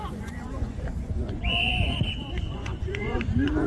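A referee's whistle blown once, a steady shrill tone lasting about a second, over shouting from players and spectators. A single sharp knock lands in the middle of the whistle.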